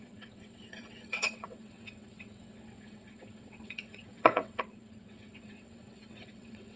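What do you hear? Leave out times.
Ceramic mug and metal cutlery clinking against a plate and table.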